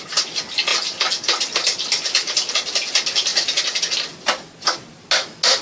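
A crumpled sheet, likely paper towel, being crinkled and crumpled in the hands: a dense run of fine crackling for about four seconds, then a few separate louder rustles near the end.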